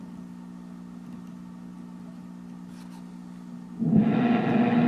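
Victor R-39 antique radio's loudspeaker giving a steady low hum between stations. About four seconds in, a much louder rush of noise with a steady tone cuts in as the radio's knobs are worked.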